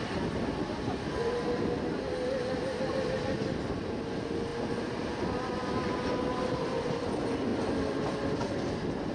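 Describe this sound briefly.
Mumbai suburban electric multiple-unit trains running on parallel tracks, heard from the open doorway of one of them: a steady rumble of steel wheels on the rails.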